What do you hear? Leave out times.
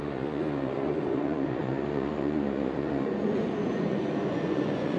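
City street traffic: vehicles running past steadily.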